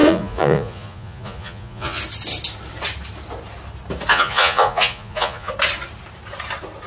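Handling noises from a backpack and a bicycle helmet being put on: scattered light clicks, clinks and rustles of straps and buckles. There is a short rustle about one and a half seconds in and a quick run of clicks around three and a half to four and a half seconds in.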